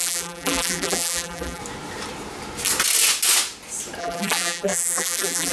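Masking tape being pulled off the roll and torn in short rips, then pressed across the top of a cardboard oatmeal container. A series of brief tearing sounds, with a longer pull a little past halfway.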